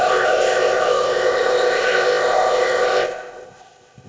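Steam locomotive's whistle blowing one long blast of several notes sounding together, with a steam hiss over it, cutting off sharply a little over three seconds in.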